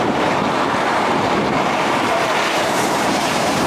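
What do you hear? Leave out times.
Steady, loud rushing noise at a structure fire: water from a fire hose line mixed with the running of fire apparatus.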